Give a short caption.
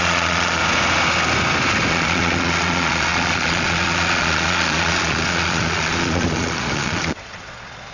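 Case IH 1455 XL tractor's six-cylinder diesel engine running under load while pulling a seed drill.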